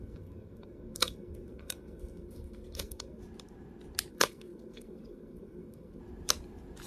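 Scattered sharp clicks and ticks from handling scissors and a foil trading-card pack, the loudest about half a second in and again about four seconds in, over a steady low hum.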